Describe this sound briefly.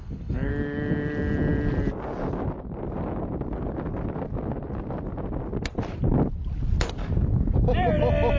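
Wind buffeting the microphone over choppy sea water around a low layout boat.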